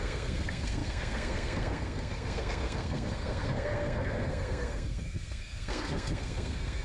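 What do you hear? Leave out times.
YT Jeffsy 29 full-suspension mountain bike riding fast down a hardpack dirt trail: steady wind rush over the camera microphone mixed with tyre rumble and bike rattle, with a few brief lulls.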